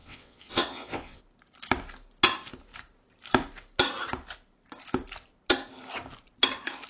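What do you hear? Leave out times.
Boiled parsnips being mashed with butter and miso paste in a stainless steel saucepan. A few light clicks and one sharp knock come first.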